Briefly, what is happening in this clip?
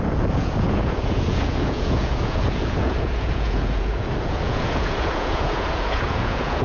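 Water splashing and rushing around a truck's front tyre as it drives through a shallow, rocky stream, with wind rushing over the microphone and a steady low rumble.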